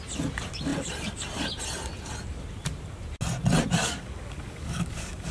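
Cleaver slicing raw beef on a wooden chopping board: repeated short strokes of the blade scraping through the meat and knocking the board, a few a second. The strokes are louder after a brief break about three seconds in.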